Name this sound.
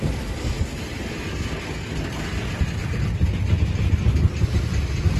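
freight train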